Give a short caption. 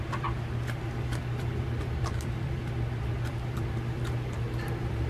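Rhode Island Red hens pecking at a fruit-filled block of ice: irregular sharp beak ticks, a dozen or so, spread unevenly, over a steady low hum.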